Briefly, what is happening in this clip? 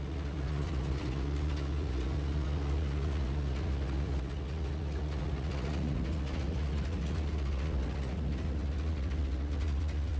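A moving road vehicle's engine and road noise heard from inside: a steady low engine drone with tyre hiss and occasional rattles.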